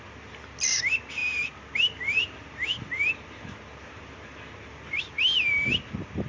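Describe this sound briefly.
Cockatiel whistling: clusters of short, rising whistle notes in quick runs of two to four.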